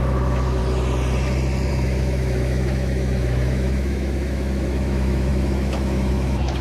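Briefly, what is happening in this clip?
Diesel engines of a JCB backhoe loader and a farm tractor running steadily at idle.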